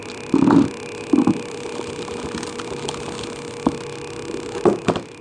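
Potting mix of burnt rice husk, loose soil and guano being tipped from a basin into a plastic flower pot: a few knocks and bumps of the containers being handled, a soft even pour of the medium through the middle, and more sharp knocks near the end.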